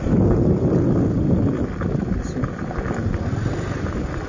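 A vehicle engine running on the move, with wind buffeting the microphone; the engine noise is loudest in the first two seconds.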